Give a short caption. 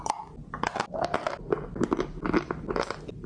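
Close-miked biting and chewing of dry eating chalk.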